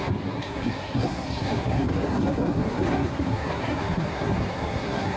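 Moving Indian Railways passenger coach, heard from on board: a steady, loud rumble and rattle of the coach running on the track.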